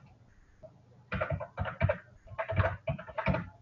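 Typing on a computer keyboard: a run of about ten uneven keystrokes, starting about a second in and running until near the end, as a word is typed out.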